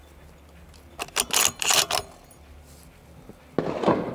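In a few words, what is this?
rifle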